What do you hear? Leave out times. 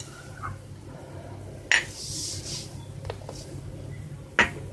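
Glassware handled on a marble worktop as baking ingredients go into a glass mixing bowl: scattered sharp clinks and knocks, about seven in all.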